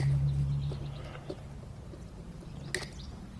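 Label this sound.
wire cutters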